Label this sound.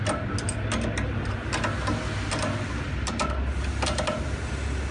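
hand tool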